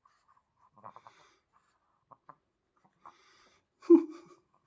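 A wet Pomeranian being stroked on a blanket: soft rustles and small clicks of hand, fur and fabric, then about four seconds in a short, loud grunt from the dog that falls in pitch.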